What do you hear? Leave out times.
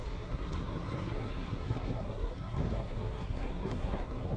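Wind buffeting the microphone of a camera on a moving road bicycle: a steady low rushing noise that goes on without a break.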